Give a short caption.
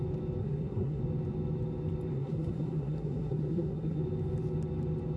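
Jet airliner's turbofan engines heard from inside the cabin: a steady droning whine with a low rumble as the plane rolls.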